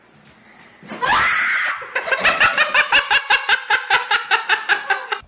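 A person laughing hard in a rapid run of short laughs, about seven a second for some three seconds, after a brief high cry about a second in.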